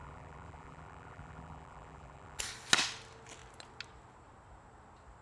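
Daystate Red Wolf .25 HP precharged pneumatic air rifle firing one shot. A sharp click comes just before a louder crack about two and a half seconds in, followed by a few light clicks.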